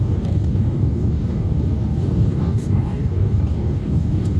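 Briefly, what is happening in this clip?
Steady, loud rumble of jet engines and rushing air inside the cabin of a Ryanair Boeing 737 at takeoff power during takeoff and climb-out.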